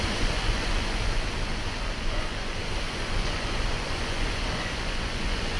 Carillon, Dunkerque, France - Carillon of the Beffroi, Dunkerque, 3 p.m.
Carillon of the Beffroi in Dunkirk, recorded high up in the bell chamber during a force 8 gale. Zoom H4n.
23 December 2013